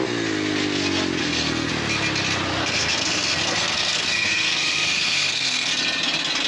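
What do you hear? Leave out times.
Small petrol engine revving.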